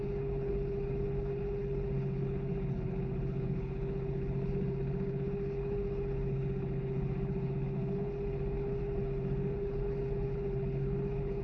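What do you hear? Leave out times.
New Holland tractor's diesel engine running steadily under working load during tillage, heard from the driver's seat, with a steady whine on top and no change in speed.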